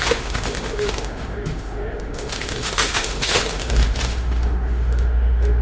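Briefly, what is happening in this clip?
Foil trading-card packs crinkling as they are torn open, with cards being handled in irregular bursts of crackle.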